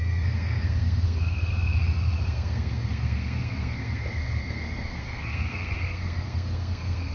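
Frogs calling in the background: overlapping trilled calls about a second long each, one after another, over a steady low hum.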